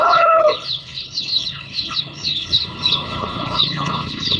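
The end of a rooster's crow, falling in pitch and cutting off within the first second, followed by small birds chirping with many quick, short falling chirps.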